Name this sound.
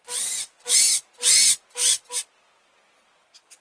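power drill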